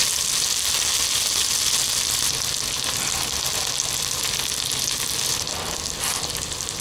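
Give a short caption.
Asparagus spears and melted cheese sizzling and spitting on a hot grill pan, a steady high hiss.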